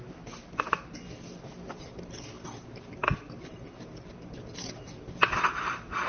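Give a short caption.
Knife slicing and peeling a canary melon on a wooden cutting board, in short scraping strokes through the firm flesh and rind, with light knocks of the knife and melon pieces against the board and dishes.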